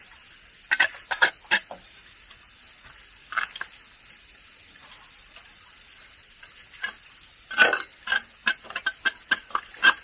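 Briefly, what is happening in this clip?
Water running or trickling.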